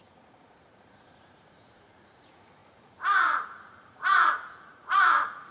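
Crow cawing three times, about a second apart, starting about two and a half seconds in; each caw is a short, loud call that falls slightly in pitch.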